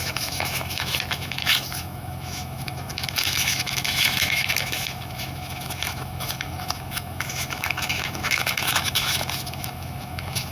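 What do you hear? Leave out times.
Origami paper being folded and creased by hand: quiet rustling and crinkling, with sharp little crackles as fingers press the folds flat.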